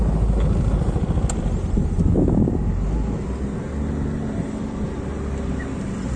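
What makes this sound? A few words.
vehicle engine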